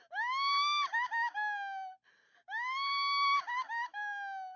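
A woman crying hard: two long, high wailing cries that rise, hold, break into stuttering sobs and slide down in pitch. A gasping breath in comes before each cry, and short sobs follow near the end.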